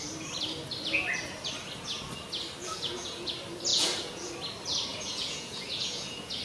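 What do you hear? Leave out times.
Birds chirping: short high chirps repeated all through.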